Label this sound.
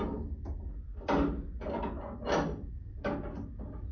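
metal tools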